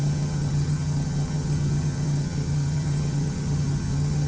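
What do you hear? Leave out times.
Steady low electrical mains hum, a constant buzz with faint hiss above it and no change throughout.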